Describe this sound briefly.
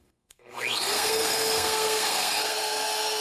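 A few faint clicks as the router's depth stop is set.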